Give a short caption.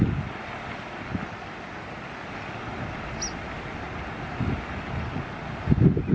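Wind buffeting the microphone in low rumbling gusts.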